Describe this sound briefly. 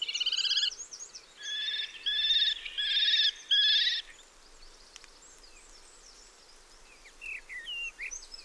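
Common kestrels calling: a few short, separate rising calls.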